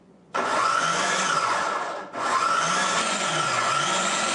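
Small electric food processor running, blending thick cream-cheese waffle batter. It starts about half a second in, stops for a moment a little past two seconds, then starts again and runs on.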